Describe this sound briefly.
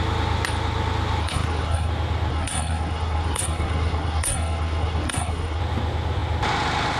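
Excavator's diesel engine running.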